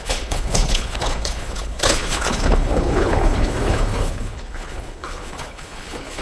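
Footsteps on a concrete floor with scattered clicks and knocks, over a low steady rumble.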